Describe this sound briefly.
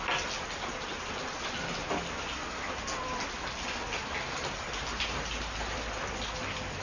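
Steady rain pattering, a dense crackle of small drops that runs on evenly.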